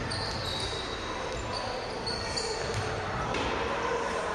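Basketball game play on a hardwood gym court: a ball bouncing, and short high squeaks of sneakers on the floor, echoing in a large hall.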